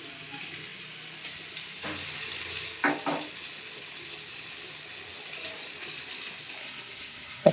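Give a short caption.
Masala-coated neiparai fish steaks shallow-frying in oil on a flat griddle (tawa): a steady sizzling hiss, with a few short sharp knocks scattered through.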